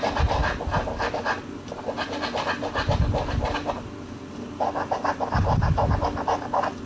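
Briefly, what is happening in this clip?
A £2 coin scratching the latex coating off a paper scratchcard.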